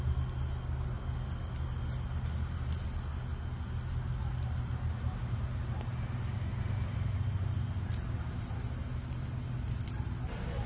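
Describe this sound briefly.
Meat sizzling over a charcoal grill, with scattered sharp crackles and pops from the coals and dripping fat.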